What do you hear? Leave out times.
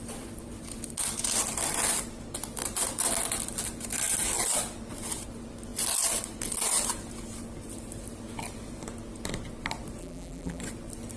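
Serrated table knife scraping a thick spread across a slice of dry, crunchy toast.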